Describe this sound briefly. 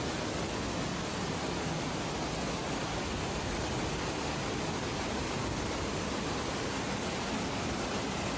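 Water rushing down a rocky waterfall cascade.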